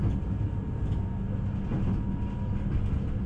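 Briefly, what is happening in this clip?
Newag Impuls 2 regional train heard from inside the carriage while running, with a steady low rumble. Faint slowly rising whines and occasional sharp clicks of the wheels over rail joints sound through the rumble.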